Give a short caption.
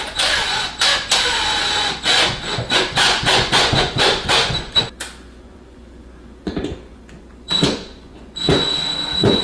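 A DeWalt 20V cordless impact driver runs in short spurts, its motor giving a steady high whine, as it drives toggle bolts through a steel microwave mounting plate into the wall. Many short knocks and clicks of the metal plate and hardware being handled come in between.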